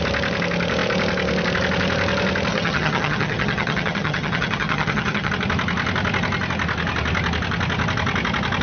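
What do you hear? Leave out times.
Vintage John Deere tractor engine running steadily under full load as it pulls a weight-transfer sled, with an even, rapid firing pulse throughout.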